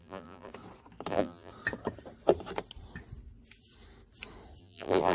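Hard plastic glove-compartment parts being handled and worked loose by hand: a series of short clicks and scrapes, loudest at about a second and a half, two and a half and five seconds in.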